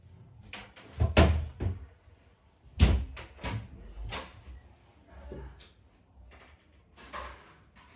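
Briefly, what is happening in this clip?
A string of knocks and thumps with lighter clatter between them.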